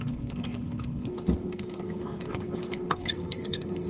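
Ratchet clicking in short, uneven strokes on a 13 mm socket and extension as the top starter mounting bolt is broken loose, over a faint steady hum.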